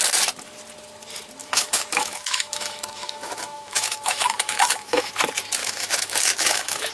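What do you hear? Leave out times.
Plastic MRE flameless ration heater bag and food pouches being torn open, crinkled and handled, in irregular bursts of rustling and crackling with short quiet gaps.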